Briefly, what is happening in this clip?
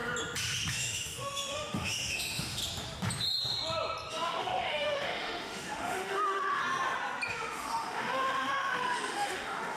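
Basketball bouncing on a hardwood gym floor, repeated sharp impacts throughout, amid voices of players and spectators, all echoing in a large gymnasium.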